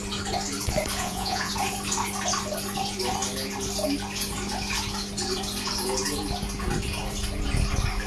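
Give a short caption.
Aquarium water trickling and splashing over a steady electrical hum, the sound of the tank's filter or pump running.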